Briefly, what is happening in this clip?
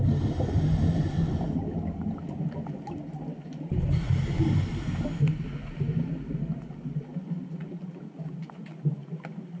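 Scuba diver breathing through a regulator underwater: long rumbling, bubbling exhalations broken by four short hissing inhales.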